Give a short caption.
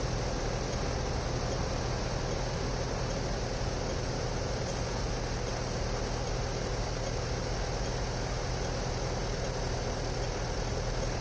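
Steady city street noise: traffic and engines running, with a constant low hum and no distinct events.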